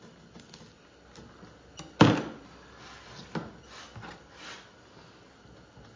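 A few dull knocks on the table top as the fillet knife is laid down and the walleye is handled, the loudest about two seconds in, with softer handling noise between them.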